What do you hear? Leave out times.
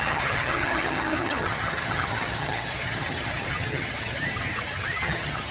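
Steady hiss of running water.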